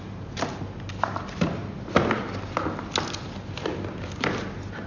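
Handling of a small paper shopping bag and its tissue paper as hands open it and reach inside: scattered short crinkles and crackles of stiff paper.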